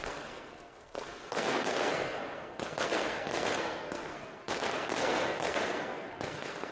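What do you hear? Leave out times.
Consumer aerial fireworks launching and bursting one after another in a steady volley.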